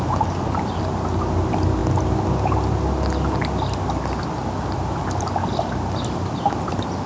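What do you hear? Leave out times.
Raindrops falling into a shallow puddle: small, irregular drips and plinks over a steady hiss.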